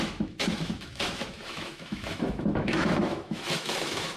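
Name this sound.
tapping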